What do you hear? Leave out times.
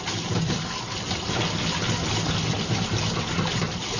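Kitchen tap water running onto cooked noodles in a stainless-steel mesh strainer while a hand rubs and tosses them to rinse them.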